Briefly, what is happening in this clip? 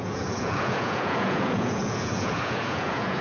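Douglas A-4 Skyhawk jet engines running at full power for carrier catapult launches.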